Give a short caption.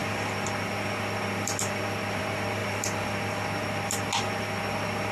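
Computer keyboard key presses and mouse clicks.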